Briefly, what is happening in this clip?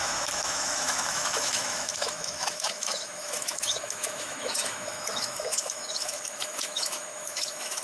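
A small stamped-steel furniture-assembly wrench scraped repeatedly along a ferrocerium fire-starter rod, making short irregular metallic scrapes and clicks. The strikes throw a few sparks but fail to light the tissue.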